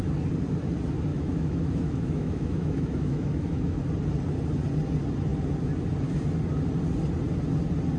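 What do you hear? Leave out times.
Steady low rumble of cabin noise inside an Airbus A321-211 on descent, the drone of its CFM56 turbofans and the airflow over the fuselage heard from a window seat.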